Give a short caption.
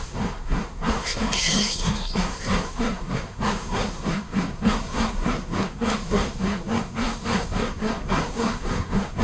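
Midland 4F 0-6-0 steam locomotive 43924 pulling away under load.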